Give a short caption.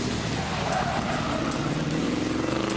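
Pickup truck engines revving hard during donuts and burnouts, the pitch climbing and falling again and again, with tires squealing and spinning on the pavement.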